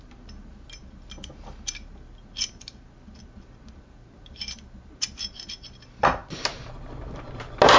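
Small metal clinks and taps as a homemade steel punch-and-die set is handled and fitted into a C-clamp. A sharp snap comes about two-thirds through, then the loudest sound, a short crunch near the end, as the clamp forces the punch through a thin aluminum sheet.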